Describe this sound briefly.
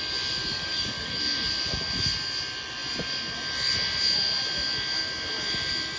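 Steam locomotive 3526 venting steam from the top of its boiler: a steady hiss with a few thin whistling tones running through it.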